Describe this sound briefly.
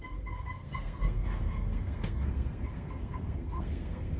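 1995 KMZ (Karacharovsky plant) passenger lift: its sliding doors open and close with a run of clacks and knocks.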